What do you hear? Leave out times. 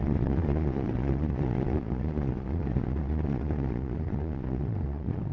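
Motorcycle engine running with wind and road noise at a steady speed.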